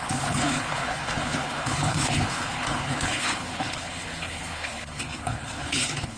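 Rolled yufka pastries sizzling as they deep-fry in hot oil in a stainless steel pot, while a wire mesh skimmer stirs them and scoops them out, clicking and scraping against the pot. The sharpest knocks come about one and a half seconds in and near the end, and the sizzle grows fainter in the second half.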